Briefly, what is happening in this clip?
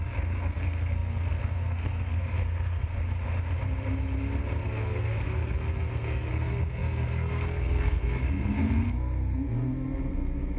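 Motorboat running at speed: a steady low engine drone under a continuous rush of wind and water.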